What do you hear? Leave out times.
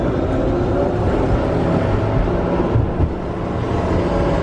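Düwag N8C tram's thyristor traction control and motors.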